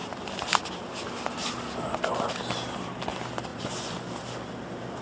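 Footsteps on a tiled shop floor, with scattered clicks and light rustles and a sharper click about a second in, over a steady low hum.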